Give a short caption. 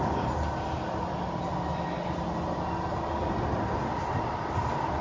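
SMRT C151 metro train with PMSM traction motors running at speed, heard from inside the carriage.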